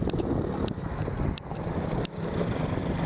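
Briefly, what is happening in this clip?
Small youth ATV engines running close by as the machines ride around, the engine note rising and falling a little with the throttle.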